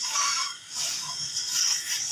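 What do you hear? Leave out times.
Radish-stuffed paratha sizzling and hissing on a hot iron tawa, swelling and fading unevenly.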